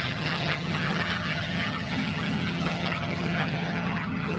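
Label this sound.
propeller aircraft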